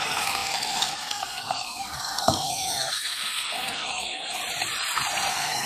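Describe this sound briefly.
Food frying in oil in a pan.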